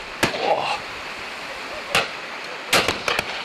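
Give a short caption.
Shotgun shots on a driven game shoot.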